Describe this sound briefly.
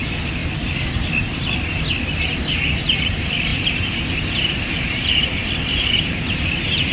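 Many birds chattering and chirping at once in a dense, unbroken chorus, over a steady low rumble.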